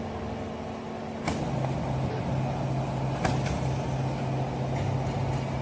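Horizontal cardboard baler's hydraulic power unit running steadily while the finished bale is pushed out. About one and a half seconds in there is a click and the hum drops to a lower, stronger tone; another click comes about two seconds later.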